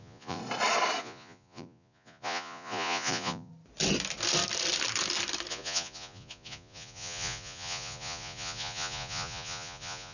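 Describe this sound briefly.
Short kitchen handling sounds.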